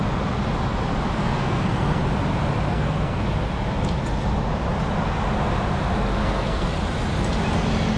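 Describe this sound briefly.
Steady wind and road noise on a bicycle-mounted camera moving through city traffic.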